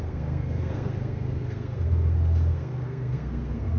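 Low, steady engine rumble from a motor vehicle running nearby, swelling briefly about halfway through.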